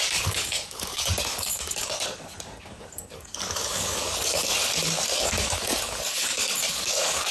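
A dog's claws clicking and tapping on a laminate floor as it steps around, with bursts of hissing noise thickening in the second half.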